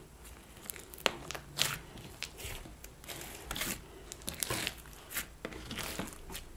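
Big mass of mixed slime being kneaded and pressed by hand, giving faint sticky squelches with irregular pops and crackles, about one or two a second, the sharpest about a second in.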